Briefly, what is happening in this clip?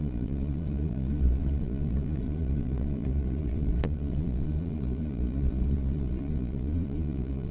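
Boeing 737-800's CFM56-7B engines and runway rumble heard from inside the cabin over the wing during the takeoff roll: a loud, steady low roar with faint steady engine tones.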